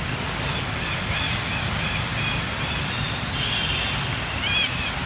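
Outdoor ambience: a steady low rumble with a string of short, high chirping calls, a little louder near the end.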